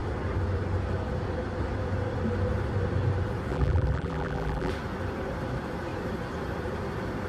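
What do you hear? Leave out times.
Toronto Rocket subway train running through a tunnel, heard from inside the car.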